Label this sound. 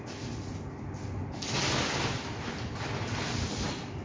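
plastic bag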